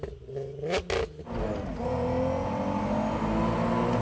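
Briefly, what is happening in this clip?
Volkswagen Mk4 R32's VR6 engine revving as the car is driven, its pitch rising and falling.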